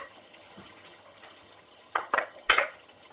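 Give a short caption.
Wooden spoon knocking and scraping against a glass bowl and the pot as chopped tarragon and minced garlic are tipped into a stew pot: a string of separate clacks and clinks.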